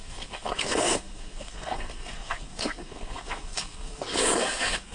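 Close-miked eating of thick, chewy Chinese glass noodles: a wet slurp about a second in and a longer one near the end, with sticky chewing and small mouth clicks between.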